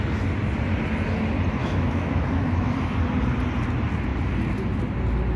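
Steady running noise of a small open-sided passenger cart moving along a bridge deck, heard from inside the cart: a low motor hum under an even rush of tyre and wind noise.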